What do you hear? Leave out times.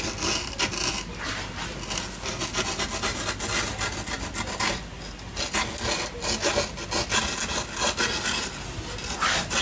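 A small knife blade slicing along the gummed brown paper tape at the edge of a stretched watercolour sheet, a faint run of quick scratchy strokes that cuts the painting free from its board.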